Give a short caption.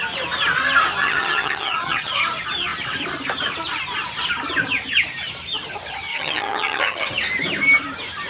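A flock of free-range chickens clucking continuously, many birds calling over one another.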